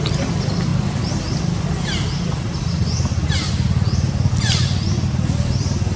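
Animal calls: short high chirps repeating about once or twice a second, with three louder calls sweeping down in pitch near the middle, over a steady low rumble.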